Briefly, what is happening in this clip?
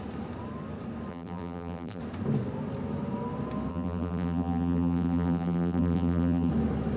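Cabin noise of an MCI D4500CL coach under way: its Cummins ISM diesel engine and Allison automatic transmission running steadily under road noise, with a few knocks from bumps.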